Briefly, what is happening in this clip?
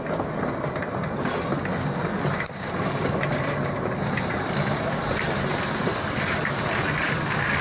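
Romney, Hythe & Dymchurch Railway's one-third-scale 4-6-2 Pacific steam locomotive No. 7 'Typhoon' running slowly on 15-inch gauge track, a steady rumble with wheels clicking on the rails.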